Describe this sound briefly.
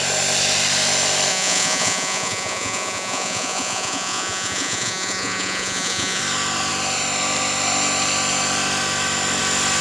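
Align T-REX 450 electric RC helicopter in an EC-135 scale body flying: the steady whine of its motor and gears over the rush of the rotor blades.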